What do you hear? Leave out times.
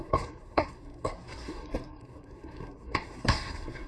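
Wooden spoon stirring chunky pico de gallo in a stainless steel mixing bowl, knocking against the metal bowl in a string of irregular clanks that ring briefly.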